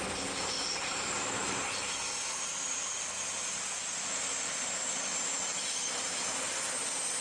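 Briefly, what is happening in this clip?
A TRA DR1000-series diesel railcar train passes.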